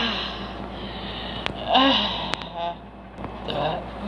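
A person's wordless breathy voice sounds: three short voiced exhalations, the loudest about two seconds in, followed by a brief croaky rattle. There are a couple of sharp clicks.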